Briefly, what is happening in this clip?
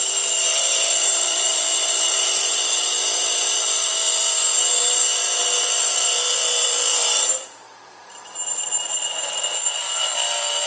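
DeWalt bench grinder running.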